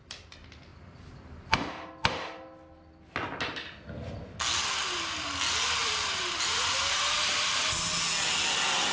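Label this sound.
angle grinder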